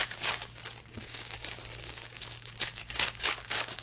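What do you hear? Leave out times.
Foil trading-card pack wrappers crinkling and tearing in irregular crackly bursts as 2019 Donruss Elite Football packs are ripped open and handled by hand, over a steady low hum.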